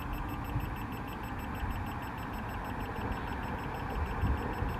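Steady low rumble of freeway traffic, heard from inside a parked car with its window open.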